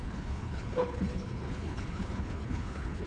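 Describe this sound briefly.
Loaded covered hopper cars of a Norfolk Southern grain train rolling past: a steady rumble with scattered clicks from the wheels.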